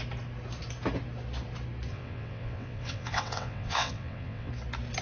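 Handling noise as an old chainsaw is picked up off a workbench: a scatter of sharp clicks and light knocks of plastic and metal, the loudest a sharp knock about three and a half seconds in, over a steady low hum.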